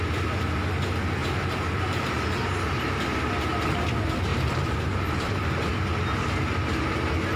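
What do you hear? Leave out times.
Bus engine and road noise, heard from inside the moving bus: a steady, loud drone with faint engine tones that slowly drift in pitch.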